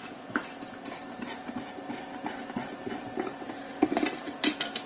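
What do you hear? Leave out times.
Small screws and the metal housing of an LED floodlight being handled and unscrewed on a wooden table: faint scattered ticks and scrapes.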